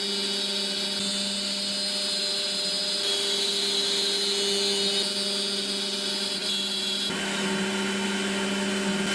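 Makera Z1 desktop CNC mill's spindle running steadily while a small end mill cuts aluminium on a contour pass around the outer profile of a knob. The sound is a steady machine whine, and its tone shifts about three-quarters of the way through.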